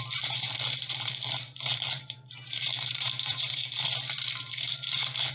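Plastic packaging crinkling and rustling as it is handled and torn open, a dense crackle broken by a couple of short pauses, over a steady low hum.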